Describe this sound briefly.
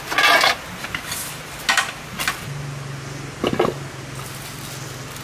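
Aluminium bowls and a large metal basin clanking as they are handled and set down.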